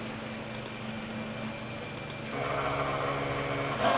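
Steady low hum of a computer in a small room, with faint mouse clicks in pairs about every second and a half as lines are selected and deleted in a CAD drawing. A louder rushing noise comes in past the middle and swells near the end.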